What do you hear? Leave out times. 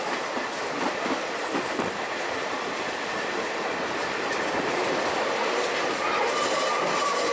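Wooden passenger carriages of a steam-hauled train rolling along the track on a curve: a steady run of wheel clicks and rattle, with brief squeals from the wheels coming and going.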